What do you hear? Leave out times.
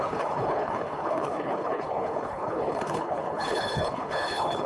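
Miniature railway train rolling along its track: a steady rumbling rattle with irregular clicks from the wheels and rails.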